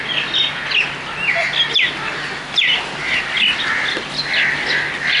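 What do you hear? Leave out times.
Outdoor bird chorus: many small birds chirping in short calls, with crows cawing now and then.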